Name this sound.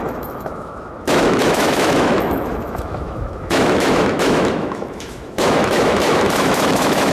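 gunfire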